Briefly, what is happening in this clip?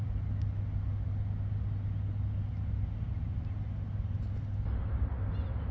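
Steady low outdoor rumble with no single clear source.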